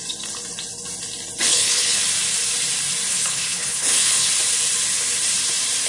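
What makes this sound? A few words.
frying onion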